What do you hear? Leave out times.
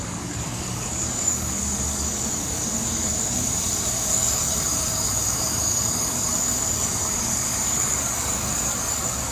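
Hydrogen dispenser pushing pressurized gas through its nozzle into a fuel-cell car's tank during a 700-bar (H70) fill: a steady high-pitched hiss over a low rumble.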